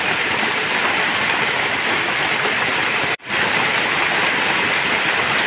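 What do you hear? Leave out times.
Heavy rain pouring steadily.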